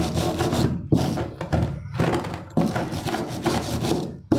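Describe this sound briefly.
A hand wire brush scrubbing flaking rust off an old iron hammer head, in runs of brisk back-and-forth strokes broken by short pauses.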